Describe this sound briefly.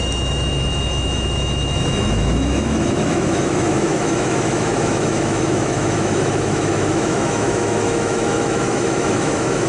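Caterpillar 3306C inline-six diesel engine running, heard from the truck's cab.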